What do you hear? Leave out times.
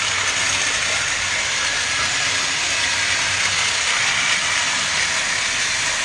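Battery-powered toy trains running on plastic track: a steady whirr from the small motors and gears, with the wheels rattling on the track.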